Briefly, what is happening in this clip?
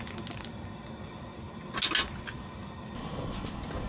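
Table knife clinking against a metal plate as a steak is sliced.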